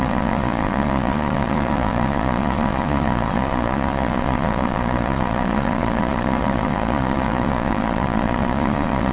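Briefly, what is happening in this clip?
2001 Freightliner FL112 tri-axle dump truck's diesel engine idling steadily.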